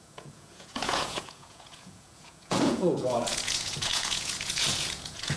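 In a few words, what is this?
plastic wrapper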